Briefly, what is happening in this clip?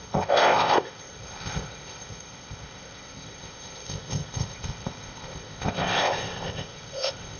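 Kitchen knife sawing through a whole pineapple on a plastic cutting board: about four short spells of rasping back-and-forth strokes, with light knocks of the fruit and knife on the board in between.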